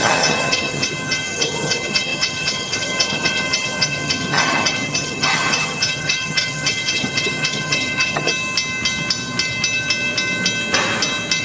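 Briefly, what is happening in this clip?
Steam locomotive-hauled train running along the track with a steady, even rhythmic clatter.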